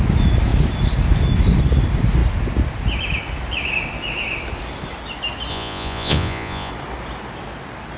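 Wind rumbling on the microphone, heaviest in the first three seconds and then dying down, with small birds chirping in the trees. A single sharp knock about six seconds in.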